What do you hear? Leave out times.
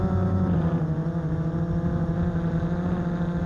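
Blade 350 QX quadcopter's brushless motors and propellers whining, heard from a camera mounted on the airframe. The pitch rises and falls with throttle corrections.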